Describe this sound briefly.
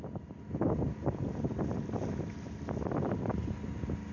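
Wind buffeting the microphone in uneven gusts on the deck of a small sailboat under way in about 16 knots of wind, with a steady low hum underneath.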